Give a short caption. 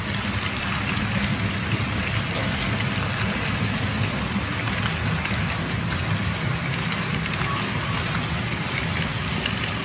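HO scale model freight train rolling past close by: a steady rushing rumble of the cars' wheels on the track, with faint clicks.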